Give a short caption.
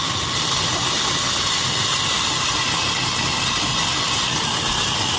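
Makita cordless drill driving a wooden box hand coffee grinder, grinding coffee beans.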